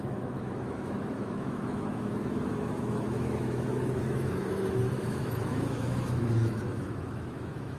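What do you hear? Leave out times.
Road traffic.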